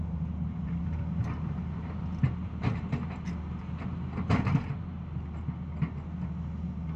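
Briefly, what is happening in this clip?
Tata Hitachi crawler excavator's diesel engine running steadily under load while it digs.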